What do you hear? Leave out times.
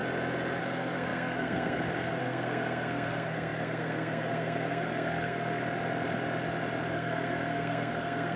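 Honda Giorno 49cc four-stroke scooter engine running steadily at an even, unchanging pitch.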